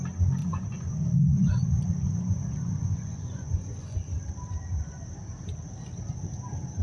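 A steady high-pitched insect drone over low rumbling, with one louder low swell about a second in and a few faint clicks.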